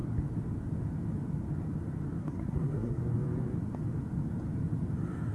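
Steady low rumble inside a car, with a few faint clicks from the buttons of a handheld OBD2 scan tool as its data list is scrolled.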